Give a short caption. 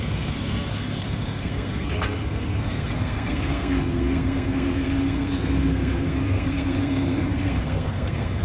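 Steady low rumble of road traffic.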